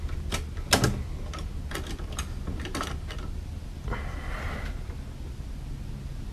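Scattered light metal clicks from an LGA 2011 CPU socket's retention levers being unhooked and its load plate swung open, the loudest about a second in. A short scrape follows about four and a half seconds in, and a last click comes near the end.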